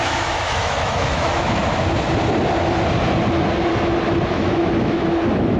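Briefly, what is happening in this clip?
Boeing 747-400's four turbofan engines during the landing rollout after touchdown.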